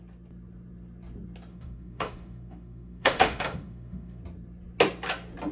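Sharp clicks and clacks of a metal cap hoop being clamped around a foam trucker hat: one click about two seconds in, then a quick cluster about three seconds in and another about five seconds in, over a low steady hum.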